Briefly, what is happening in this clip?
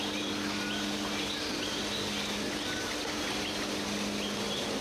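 Outdoor ambience.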